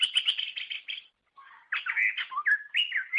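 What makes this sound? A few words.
leafbird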